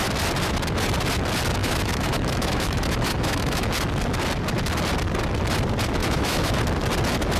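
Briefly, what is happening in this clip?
Heavy wind buffeting on the microphone of a moving motorcycle.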